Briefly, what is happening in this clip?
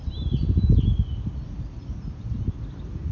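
Wind buffeting the microphone in uneven gusts.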